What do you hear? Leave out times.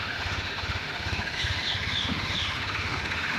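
Free-range desi chickens foraging in grass.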